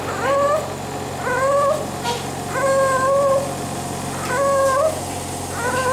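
A small child crying in short, repeated wails, about one a second, each held briefly at a steady pitch.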